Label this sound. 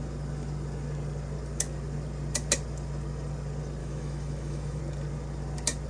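lock pick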